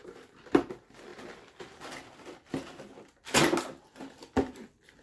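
Clear plastic blister pack of steel slingshot shot being handled and pried at: irregular crinkling with a few sharp plastic clicks and snaps, loudest in a crackling stretch a little past the middle.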